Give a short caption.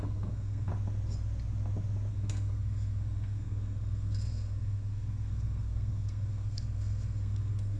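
Small metal clicks and taps from handling the parts of a chainsaw's recoil starter with a screwdriver, over a steady low hum.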